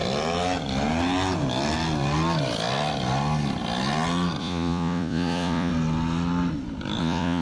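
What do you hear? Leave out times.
Engine and propeller of a 35% scale Aeroworks Extra 260 radio-control aerobatic plane in flight. The pitch sweeps up and down over and over as it throttles and manoeuvres, with long stretches held at a steady note in between.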